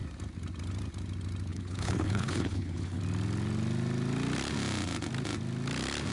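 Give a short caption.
Harley-Davidson V-twin chopper engine being revved hard while standing still, the pitch climbing and dropping again and again.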